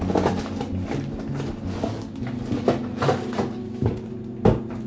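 Cardboard box and packaging being handled and opened: scattered rustles and light knocks, with a sharper knock just before the end.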